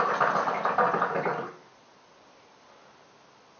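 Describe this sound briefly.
Hookah water bubbling loudly in the base as smoke is drawn through the hose.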